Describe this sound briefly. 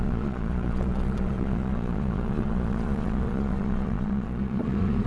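A car's engine running steadily under way, a constant drone with road noise underneath.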